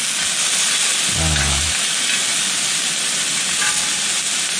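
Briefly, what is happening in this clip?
Beef rib meat sizzling as it grills, a steady frying hiss with scattered pops and crackles of fat.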